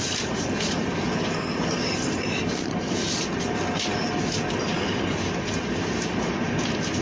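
Steady rumble of a passenger train running at speed, heard inside a closed coach, with a few faint clicks.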